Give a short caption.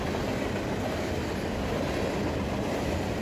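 Freight train cars rolling past at speed close by.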